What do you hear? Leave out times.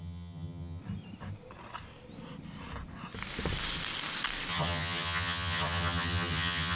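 Chunks of meat sizzling in a hot iron frying pan on a gas camping stove.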